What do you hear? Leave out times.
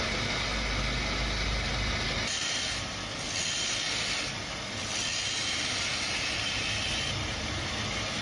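Wood lathe running while a hand chisel cuts into a spinning wooden shovel handle, giving a steady hissing shave of wood.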